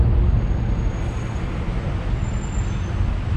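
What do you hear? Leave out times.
City street traffic noise: a steady low rumble of passing cars and buses.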